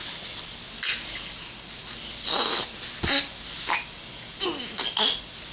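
Six-month-old baby babbling: a string of short squeals and coos, some gliding in pitch, with a sharp click about half a second in.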